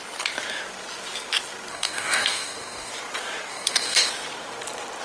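A small open-end wrench tapping and clicking against the float bowl nut of a lawn mower carburetor to seat the bowl, in a series of light metallic clicks with one sharper tap about three and a half seconds in.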